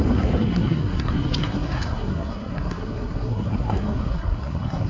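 Choppy river water lapping and sloshing around a camera held at the surface: a heavy low rumble scattered with small splashes and drips, easing a little after about two seconds.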